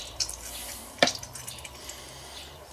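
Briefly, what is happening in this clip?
Barbecue sauce pouring from an upturned bottle into a cast-iron Dutch oven: faint wet dripping and squirting.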